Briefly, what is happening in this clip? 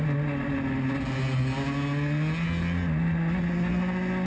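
Racing scooter's engine running hard under the onboard camera, holding a steady high note.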